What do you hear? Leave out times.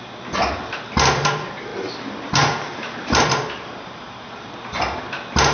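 Antique Blaisdell engine-compressor starting up and running slowly.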